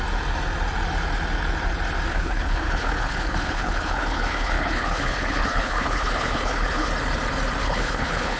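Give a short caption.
Heavy diesel engine of a crawler drilling rig running steadily.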